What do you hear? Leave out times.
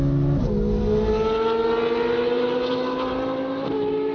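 2023 Chevrolet Corvette Z06's flat-plane-crank V8, heard inside the cabin, accelerating flat out through the gears. The pitch climbs and drops at each of seven or eight quick upshifts.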